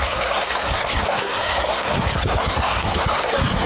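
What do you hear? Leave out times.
Shallow stream flowing steadily over stones. A few brief low thumps come through.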